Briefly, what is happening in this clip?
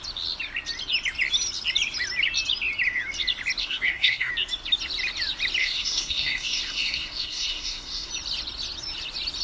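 Many small songbirds chirping and twittering together in a dense, continuous chorus of short, high calls.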